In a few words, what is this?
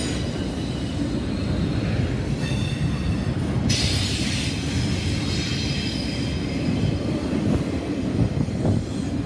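freight train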